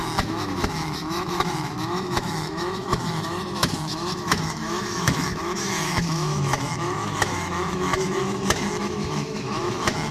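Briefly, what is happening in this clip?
Car engine revving up and down again and again, its pitch rising and falling in repeated swells, with short sharp clicks now and then.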